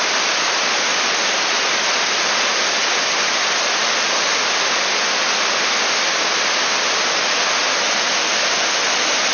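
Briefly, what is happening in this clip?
Waterfall on the River Lyd pouring in a steady, even rush of falling water, with no change in strength.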